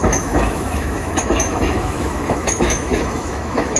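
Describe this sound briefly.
Hiroden 3950-series 'Green Liner' articulated tram passing close by on street track.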